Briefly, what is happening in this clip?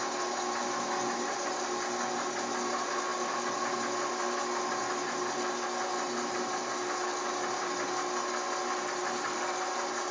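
Emco Super 11 CD lathe running steadily while a scissor-type knurling tool rolls a knurled pattern into the spinning metal part, a constant machine whine with a few held tones.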